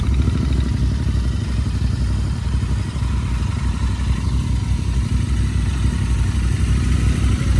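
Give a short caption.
Royal Enfield 650 parallel-twin engine running through Lextek aftermarket silencers.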